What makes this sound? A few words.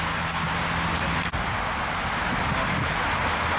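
ambient noise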